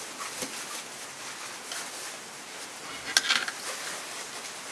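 A pipe wrench clicking and scraping on a metal ball valve as the valve is turned tight onto threaded steel pipe, with a sharper cluster of metal clicks about three and a half seconds in.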